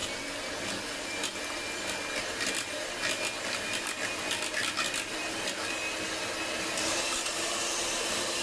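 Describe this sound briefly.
Electric hand mixer running, its twin beaters whipping cream in a stainless-steel pot.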